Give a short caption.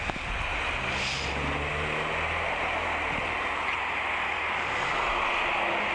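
Wind rushing over a helmet microphone as a Honda CBF1000 is ridden.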